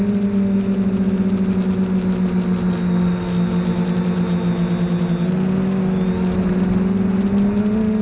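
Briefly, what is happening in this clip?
Electric motors and propellers of a small drone humming steadily, heard from its onboard camera, with a fast pulsing beat.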